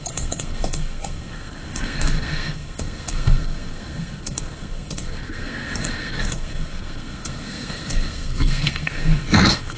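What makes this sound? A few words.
clicks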